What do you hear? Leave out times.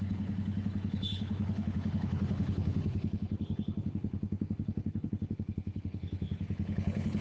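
Bajaj Pulsar's single-cylinder engine breathing through a TWPO aftermarket exhaust.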